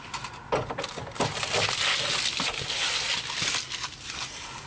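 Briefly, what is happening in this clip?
Rustling and handling noises inside a van: soft crinkling in irregular bursts.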